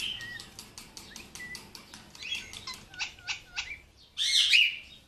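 Indian ringneck parakeet chirping in short calls, several with a quick downward hook in pitch, then a loud harsh squawk about four and a half seconds in. Rapid sharp clicks run under the calls.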